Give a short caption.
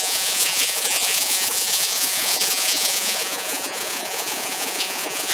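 Water running steadily from a bathtub faucet into the tub.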